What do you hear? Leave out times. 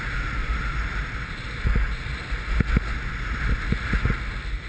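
Wind buffeting a GoPro's microphone while riding fast downhill, with the rider's edges scraping and hissing over packed snow.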